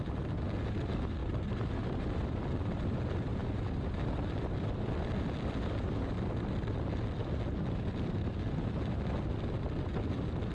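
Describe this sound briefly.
Steady wind noise on the microphone over the engine and tyre noise of a Kawasaki 1400 Concours inline-four motorcycle cruising at road speed.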